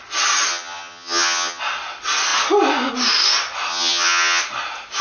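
Heavy breathing through open mouths, about one loud airy breath a second, from people whose mouths are burning from very hot sauce. A short groan falling in pitch a little under three seconds in.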